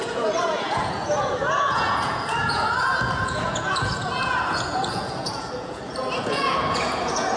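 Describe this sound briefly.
Sounds of a youth basketball game in an echoing gym.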